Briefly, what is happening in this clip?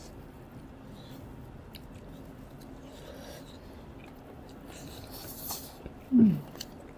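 Close-mic chewing and lip-smacking of people eating rice and pork by hand, with scattered soft mouth clicks.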